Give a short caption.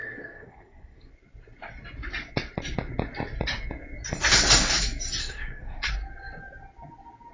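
A pet's chompy mouth sounds.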